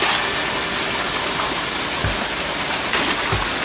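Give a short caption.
Steady rush of water pouring from an inlet pipe into a netted fish-pond cage, with a few dull thumps and splashes as a long-handled landing net is worked through the water.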